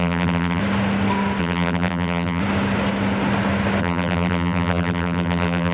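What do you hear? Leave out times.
Long-reach demolition excavator's diesel engine running steadily with a constant low hum, with a faint knock now and then.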